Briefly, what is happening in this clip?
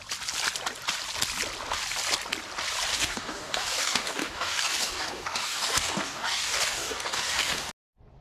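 A person wading through standing floodwater on foot: a dense run of irregular sloshing splashes from the legs moving through the water.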